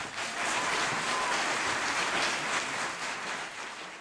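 Applause from many hands, steady and then fading out near the end.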